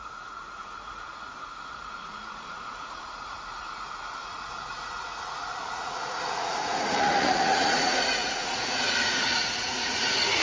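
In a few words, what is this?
train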